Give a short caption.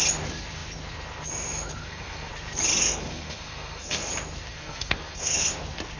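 Night-time ambience.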